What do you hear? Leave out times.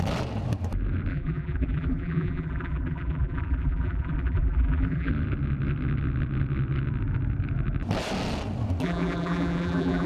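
V8 race-boat engines in several cut-together clips.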